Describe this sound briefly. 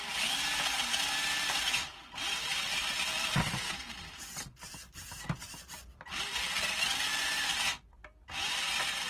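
Tamiya Comical Avante RC buggy's stock electric motor and four-wheel-drive gearbox revving with the wheels spinning free in the air.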